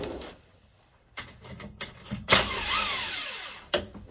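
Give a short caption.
Handheld power tool with a 10 mm socket spinning out the bolts of a car's plastic underbody skid plate.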